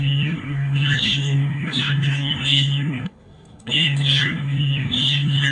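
Recorded budgerigar chatter played back: quick warbling chirps and squawks, which the owner hears as the green budgie talking. The clip stops just after three seconds in and plays again about half a second later, with a low hum pulsing just under twice a second beneath the chatter.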